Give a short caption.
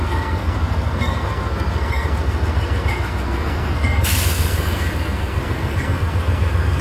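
Canadian National GE Dash 9-44CW diesel locomotives hauling a freight train past at close range, their engines giving a heavy, steady rumble.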